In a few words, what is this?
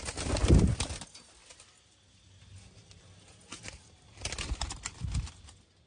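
pigeon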